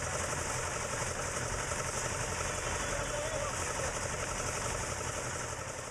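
Portable drum concrete mixer running, its small stationary engine keeping up a steady low engine note, with workers' voices in the background.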